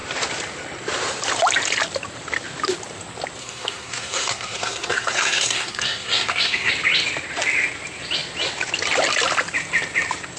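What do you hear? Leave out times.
Fishing tackle being handled as a lure is changed and cast: a run of sharp clicks and rattles.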